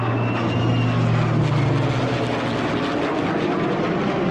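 An F-35A's F135 turbofan and a P-51 Mustang's Merlin V-12 flying over together in formation. The jet roars with a high whine that slowly falls in pitch during the first second or so, and a low propeller drone fades out about one and a half seconds in.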